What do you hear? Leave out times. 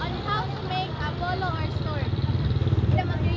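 Indistinct voices talking over the low, steady rumble of a vehicle engine on the road.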